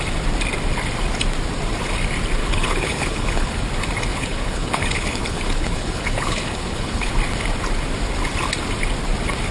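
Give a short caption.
A kayak being paddled on calm creek water: soft, recurring paddle dips and drips over a faint steady hiss.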